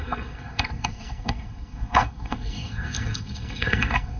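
Plastic Lego bricks clicking and knocking as loose pieces are picked through and pressed onto a build, with small scattered ticks and one sharp click about two seconds in.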